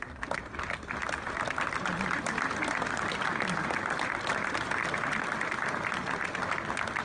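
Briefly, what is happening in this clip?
Crowd of spectators applauding.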